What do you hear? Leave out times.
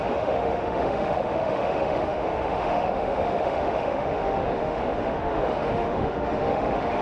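Steady rush of wind from air flowing past a camera mounted on a hang glider's wing in flight, with a faint wavering whistle above it.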